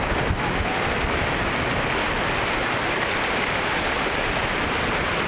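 Ocean surf breaking and washing in over the shallows, a steady rush with no let-up. A faint distant voice calls briefly near the start.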